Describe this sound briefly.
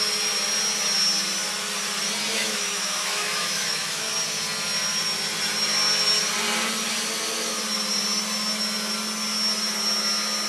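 Homebuilt quadcopter's electric motors and propellers whirring steadily in flight with a constant pitch.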